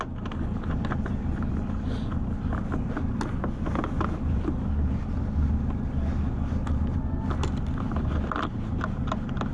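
Boat motor running steadily at trolling speed, with scattered clicks and knocks as a fishing rod is set into a rod holder.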